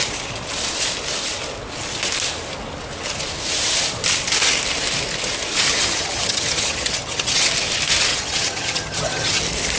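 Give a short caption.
Irregular rustling and crackling, with several sharp clicks or snaps among it.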